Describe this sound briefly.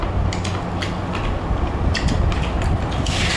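Spoons clinking and scraping against porcelain bowls while eating, scattered clicks and knocks over a steady low hum.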